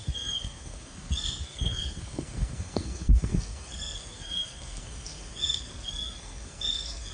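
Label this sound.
bird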